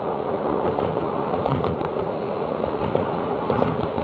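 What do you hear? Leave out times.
7.5-inch gauge ride-on miniature train rolling along its track: a steady rumble of steel wheels on rail, with many small scattered clicks from the wheels and rail joints.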